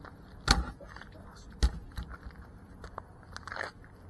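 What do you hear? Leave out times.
Handling noise picked up by an FPV drone's onboard camera as the drone is carried and set down on pavement. Scattered rustles and clicks.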